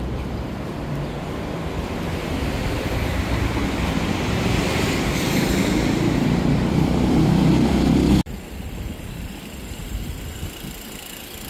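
Road traffic noise that grows steadily louder for about nine seconds, as of a vehicle drawing near, then cuts off suddenly to quieter background sound.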